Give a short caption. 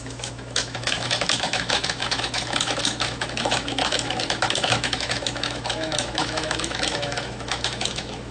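Typing on a computer keyboard.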